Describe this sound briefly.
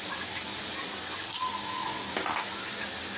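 Hot oil sizzling steadily in a metal kadai as spices fry for a tempering.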